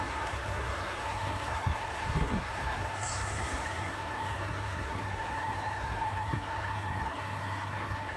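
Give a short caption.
Caterpillar 3406C inline-six diesel in a 1987 Freightliner FLC idling steadily, with a steady high whine over the low idle.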